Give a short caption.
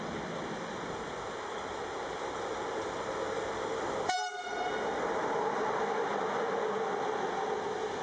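Freight wagons loaded with shipping containers roll past on the rails with steady wheel noise.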